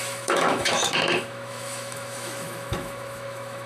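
Metal hand tools clattering on a tabletop as a wire stripper is set down and a pair of crimpers is picked up: two clanks, about half a second and about a second in, then a faint click near the end.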